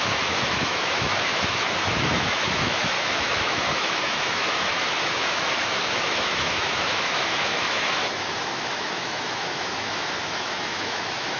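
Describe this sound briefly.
Water pouring over a small concrete weir from a pond into the channel below: a steady rushing splash.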